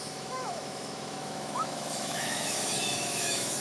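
A steady mechanical hum, with a few short faint rising chirps and faint distant voices.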